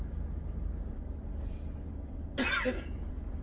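Steady low drone of a Volvo FH truck's diesel engine heard inside the cab. About two and a half seconds in, a man coughs once, briefly, the loudest sound here.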